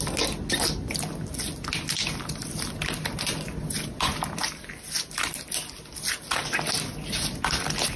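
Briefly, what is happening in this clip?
Thick slime squeezed, folded and pressed by hand, giving irregular sticky pops and crackles, some of them sharp.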